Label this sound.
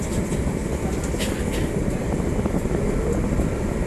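tram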